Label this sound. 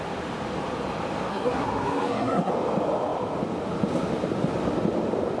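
waves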